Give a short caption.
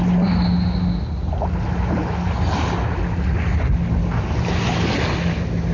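Small waves washing up on a sandy shore, with wind buffeting the microphone.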